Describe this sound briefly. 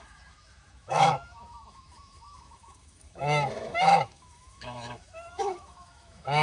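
White domestic geese honking repeatedly, loud harsh calls coming singly and in clusters.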